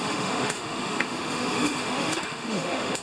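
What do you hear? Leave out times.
Steady market-stall background noise, with scattered sharp knocks and clinks at irregular intervals.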